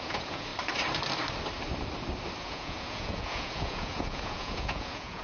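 Hurricane-force wind buffeting the microphone as a constant rushing noise, with a brief burst of crackling about a second in.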